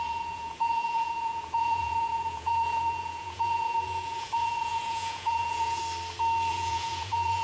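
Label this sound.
crossing bell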